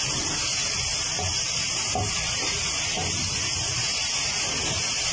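Diced chicken, green capsicum and onion sizzling in a hot non-stick frying pan as they are stir-fried with a wooden spatula: a steady sizzle with a few soft scrapes of the spatula against the pan.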